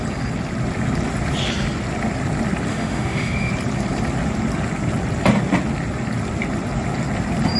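Chicken frying in oil in a large aluminium pot: a steady sizzling rush, with one sharp knock about five seconds in.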